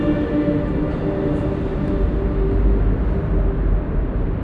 Ville Nouvelle, Tunis, Tunesien - tunis, cathedral, de st vincent de paul
Inside the Church hall. The sound of a choir recording that is being play backed inside and echoes inside the cathedral. At the end the traffic noise from outside slowly creeps into the hall again.
international city scapes - social ambiences and topographic field recordings
Tunis, Tunisia